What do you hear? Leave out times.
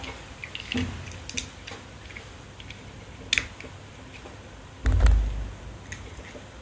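Plastic mould parts and small pieces being handled and fitted together, making scattered light clicks and knocks.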